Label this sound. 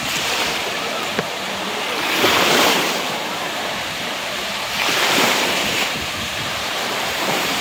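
waves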